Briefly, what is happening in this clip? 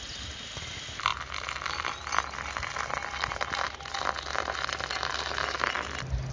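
A few bird chirps.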